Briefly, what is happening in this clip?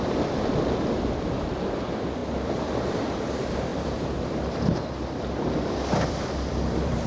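Rough surf and wind buffeting the microphone, over the steady running of a Grady-White center-console boat's twin outboard motors as it pounds through the chop, with a few sharp splashes.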